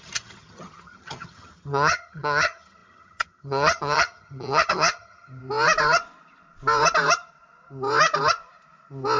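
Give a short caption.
A flock of large birds honking.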